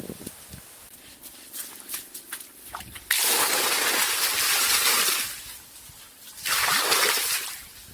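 Water poured from clay pots splashing into a shallow pool of muddy water. There are two loud pours: one about three seconds in that lasts about two seconds, and a shorter one about six and a half seconds in.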